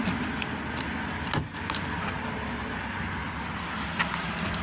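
Flat-blade screwdriver prying at the edge of a plastic power window and lock switch panel in a van door: one sharp click about one and a half seconds in and a few lighter ticks, over a steady low background hum.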